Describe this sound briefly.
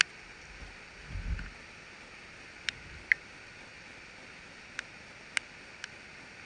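Steady rushing of a flooded creek's fast, muddy water. Scattered sharp clicks run through it, about eight in all and louder than the water.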